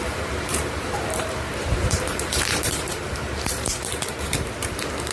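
Plastic screw-top cosmetic cream jars being handled and the lid gripped and twisted to open, giving scattered small clicks, scrapes and crinkles.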